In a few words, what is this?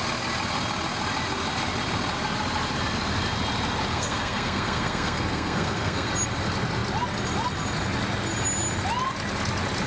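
siren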